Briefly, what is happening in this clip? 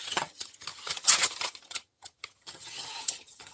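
Pink plastic blind-bag wrappers of a Mini Brands toy set being torn open and crumpled.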